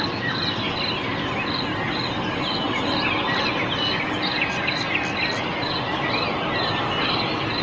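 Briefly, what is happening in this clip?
Dawn chorus of many birds chirping and trilling.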